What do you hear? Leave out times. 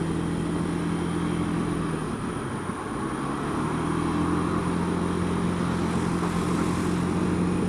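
Honda Dio scooter engine running under way with road and wind noise.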